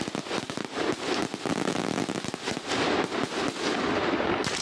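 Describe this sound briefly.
Daytime aerial fireworks bursting overhead.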